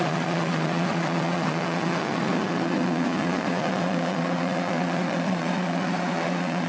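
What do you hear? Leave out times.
Off-road vehicle engine running at fairly steady revs.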